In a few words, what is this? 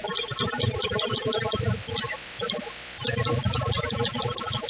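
mouse scroll wheel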